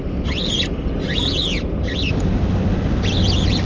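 Birds calling in four short bursts of quick rising-and-falling chirps, over a steady low rumble.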